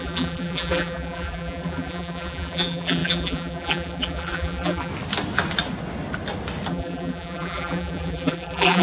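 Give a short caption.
Scattered light clicks and knocks of steel hydraulic fittings and hose being handled at a bench vise.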